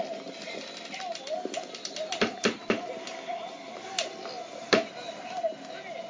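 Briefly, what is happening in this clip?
Muffled voices, with a few sharp clicks and knocks.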